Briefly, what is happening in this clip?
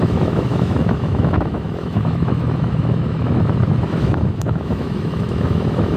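Motorcycle engine running while ridden, its pitch drifting with the throttle.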